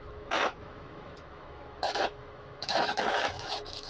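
Stick-welding arc struck from an MMA-300 DC inverter welder: a short crackle about half a second in, another around two seconds, then a longer sputtering, crackling arc from about three seconds on. A faint steady hum sits underneath.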